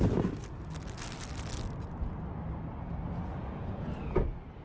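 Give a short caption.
Crinkling plastic hand-warmer packets and a cardboard box being handled, over a steady low rumble of wind and traffic.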